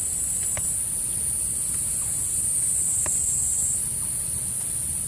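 A steady, high-pitched chorus of insects, with a low rumble underneath and two faint clicks, about a half and three and a half seconds in.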